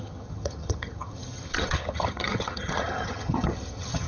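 Plastic water bottle being drunk from and handled: a scatter of small crinkles and clicks, the loudest a little under two seconds in.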